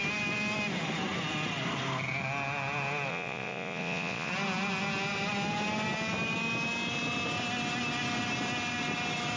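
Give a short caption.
Vortex Rok GP 125cc two-stroke kart engine at racing speed.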